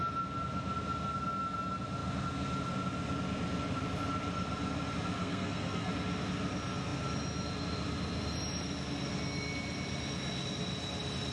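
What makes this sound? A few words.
diesel locomotive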